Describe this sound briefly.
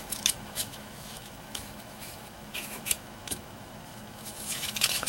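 Sheets of printed paper being handled: a few light taps and paper clicks.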